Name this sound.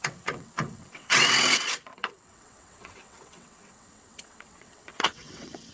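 impact driver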